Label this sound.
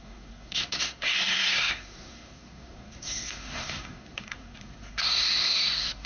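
camera motor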